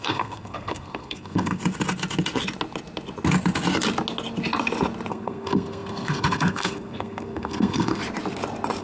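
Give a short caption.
A knife carving a wooden spoon by hand, taking shavings in short irregular scraping strokes. A few sharp knocks are heard.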